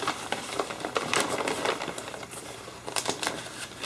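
A large folded paper target sheet being unfolded by hand, its creased paper crinkling and rustling on and off.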